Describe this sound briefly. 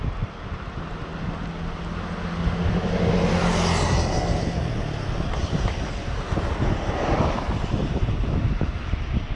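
Wind buffeting the microphone of a moving bicycle, over road traffic.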